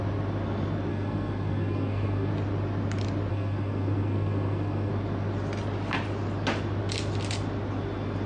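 Metal spoons clinking several times against each other and the bowl while coating balls in melted chocolate, starting about halfway through, over a steady low hum.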